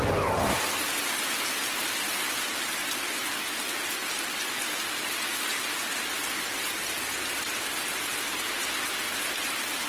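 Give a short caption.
Heavy rain falling steadily.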